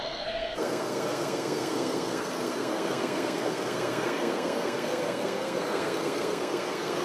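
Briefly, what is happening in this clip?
Radio-controlled model tractor running, a whine whose pitch rises and falls.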